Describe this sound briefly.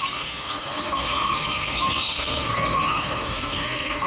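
Insects trilling steadily in a high, rapidly pulsing drone, with scattered short chirps underneath.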